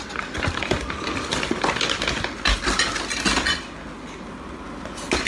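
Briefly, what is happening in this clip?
Irregular knocks, scrapes and rustles of a cardboard action-figure box being handled.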